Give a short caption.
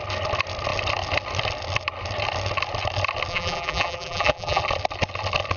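Mountain bike running fast down a rough dirt singletrack: wind buffeting a handlebar-mounted camera's microphone, with tyre rumble and a constant rattle and knock of the bike over rocks and roots.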